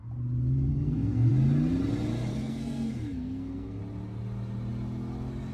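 Supercharged 6.2-litre V8 of a first-generation Ford Roush Raptor accelerating hard from a standstill, heard from inside the cab. The revs climb, drop back at an upshift about one and a half seconds in, climb again and drop at a second upshift about three seconds in, then settle to a steady cruise.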